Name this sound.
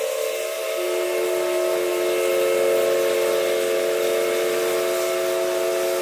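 steam whistle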